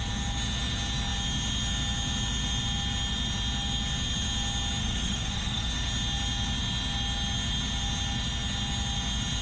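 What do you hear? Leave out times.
Cabin noise inside a CH-47 Chinook helicopter: a steady turbine whine made of several high tones over a deep, continuous rotor and drivetrain drone.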